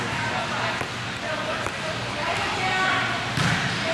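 A volleyball bouncing on a hard gym court floor, three sharp bounces about a second apart, under the voices of players and spectators.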